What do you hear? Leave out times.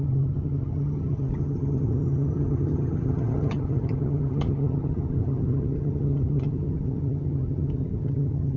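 Inside the cabin of an ATR 72-600, the twin turboprop engines and propellers drone as a steady low hum.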